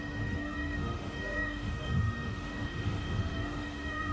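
Glass-bottom tour boat's motor running steadily under way: a constant whine over a low rumble.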